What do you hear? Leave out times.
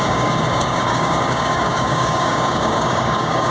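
Volvo B7TL bus's 7.3-litre Euro III diesel engine running steadily, with a faint whine that comes and goes.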